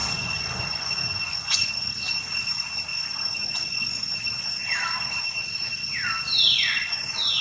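Steady, high-pitched drone of crickets. Four short squeals fall in pitch about two-thirds of the way through, the loudest about six and a half seconds in.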